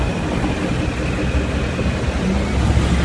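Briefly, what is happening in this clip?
Road traffic passing close by: car and bus engines running as vehicles drive past.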